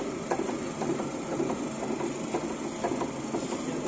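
A workshop machine running steadily, with a repeated light clicking over its hum.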